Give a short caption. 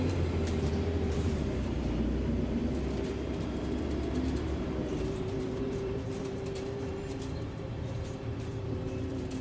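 Volvo Olympian double-decker bus's diesel engine heard from the upper deck as the bus moves.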